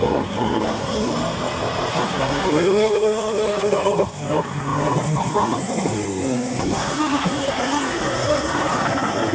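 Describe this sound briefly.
Car spinning doughnuts on tar.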